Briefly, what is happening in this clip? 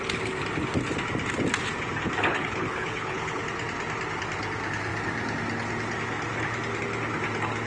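Hydraulic excavator engine running steadily while its bucket rakes and scoops tree branches and debris.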